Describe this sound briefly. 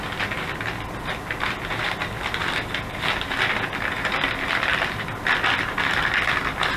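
Plastic MRE pouches crinkling and rustling as a sealed beverage bag and the entree pouch are worked into a flameless ration heater bag, with irregular crackles throughout.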